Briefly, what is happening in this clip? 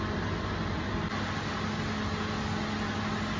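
Steady, loud mechanical drone of bakery machinery: a low hum under an even rushing noise.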